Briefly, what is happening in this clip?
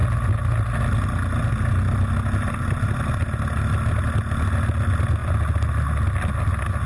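Onboard sound of a racing kart's Honda GX160 single-cylinder four-stroke engine running hard under race load, loud and steady.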